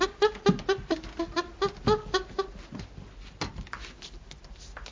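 Chimpanzee calls: a quick run of short pitched hoots, about four a second, lasting some two and a half seconds, followed by a few faint knocks.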